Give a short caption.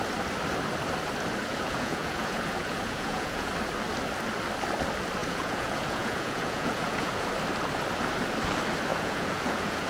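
Mountain stream running steadily: an even wash of flowing water.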